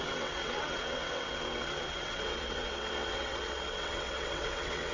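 Reciprocating saw running at a steady speed, its blade cutting into a thick tree trunk, with a steady high whine from the motor.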